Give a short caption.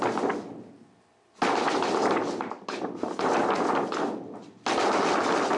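Large sheet of stiff paper crackling and rattling in dense rapid bursts as a cat paws and pushes against it, broken by short lulls.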